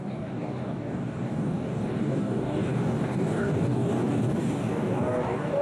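Two unpowered soapbox derby cars rolling down an asphalt street, a rough rumble of their wheels that grows louder as they approach and pass close by. Voices come in near the end.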